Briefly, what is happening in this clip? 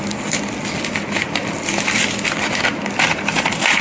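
Paper and thin plastic packaging being unwrapped by hand.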